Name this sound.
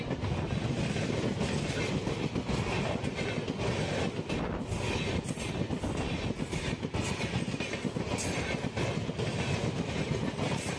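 train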